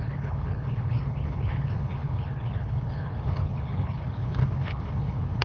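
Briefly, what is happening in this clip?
Outdoor ambience: birds calling faintly over a steady low rumble.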